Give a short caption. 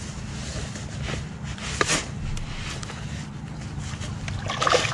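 A hooked barbel splashing at the water's surface close in, in several short bursts.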